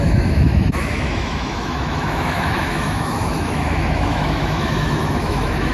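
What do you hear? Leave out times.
2009 Scania OmniCity city bus driving past.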